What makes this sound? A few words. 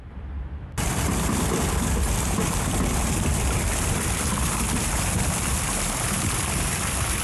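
fountain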